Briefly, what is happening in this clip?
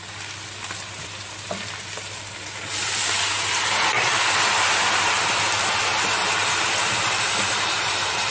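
Rice, minced meat and peas frying and sizzling in a hot nonstick pot while being stirred with a wooden spatula.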